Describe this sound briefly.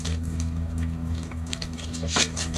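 A cat licking a lickable paste treat from a hand-held squeeze pouch: fast, fine, wet licking clicks, with a few louder rustles or knocks.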